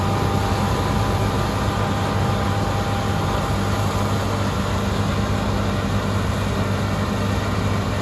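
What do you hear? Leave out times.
John Deere S785 combine harvester cutting wheat close by, its engine and threshing machinery running with a steady hum and a faint steady whine.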